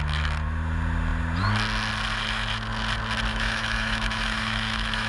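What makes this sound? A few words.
RC airplane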